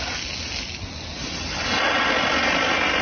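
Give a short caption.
Water flowing hard from a HEN bladed-pattern fire hose nozzle at 160 gpm and 50 psi.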